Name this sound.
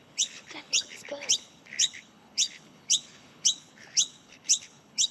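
lorikeet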